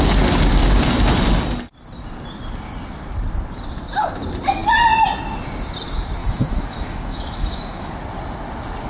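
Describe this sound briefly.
Wild birds chirping and trilling, several calls overlapping.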